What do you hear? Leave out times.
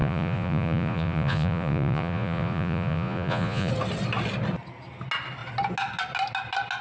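A metal spoon stirring and scraping a flour-and-egg batter in a steel bowl, over a steady low hum.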